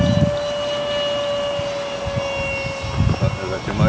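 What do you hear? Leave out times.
Electric ducted fan of a foam RC F-18 Hornet jet flying overhead at a distance.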